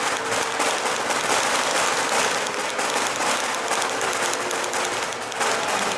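A large crowd applauding, a steady dense patter of clapping.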